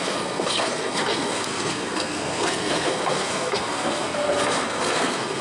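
Open wagons of the Puffing Billy narrow-gauge train roll past close by. Their wheels clatter and click irregularly over the rail joints, with a short wheel squeal now and then.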